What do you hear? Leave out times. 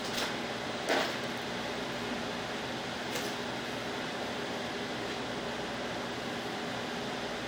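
Steady mechanical hum, with three short clicks.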